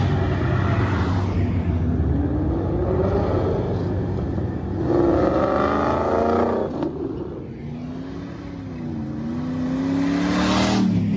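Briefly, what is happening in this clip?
Ford Mustang accelerating hard at full throttle, engine pitch climbing in several long sweeps broken by gear changes.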